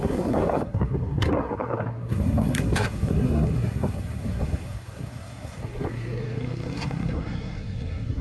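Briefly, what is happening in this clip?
Small off-road engines running.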